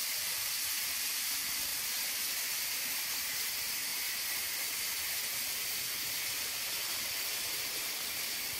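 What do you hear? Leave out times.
A steady, even hiss with no distinct events: room tone and recording hiss, with no clear train sound standing out.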